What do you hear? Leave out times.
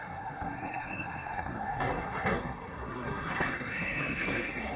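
R160B subway train with Siemens propulsion at a station stop. There is a brief chime.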